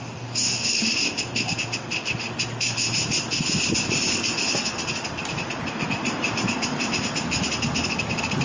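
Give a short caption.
Coal-fired live-steam garden-scale light railway locomotive by Reppingen running around the track.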